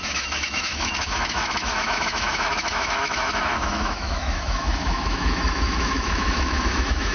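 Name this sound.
boat engine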